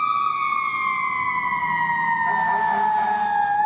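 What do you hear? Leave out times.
A fire engine's Federal Q mechanical siren.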